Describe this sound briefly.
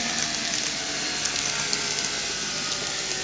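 KATO N-gauge model train running on track: a faint steady whir from its motor, scattered light clicks from the wheels on the rails, and a background hiss.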